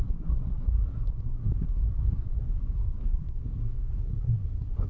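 Cabin noise of a VW Polo sedan driving on a wet road: a steady low engine and road drone with tyre hiss from the wet pavement.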